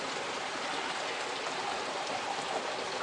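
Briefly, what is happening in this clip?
Water flowing steadily through trout hatchery incubation trays: a continuous, even splashing hiss.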